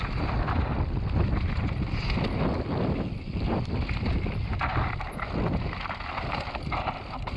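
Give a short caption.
Enduro mountain bike descending a rocky dirt singletrack, heard from a camera on the bike or rider: a continuous rumble and crunch of tyres over loose stones, with constant rattling and clacking of chain and frame over the bumps.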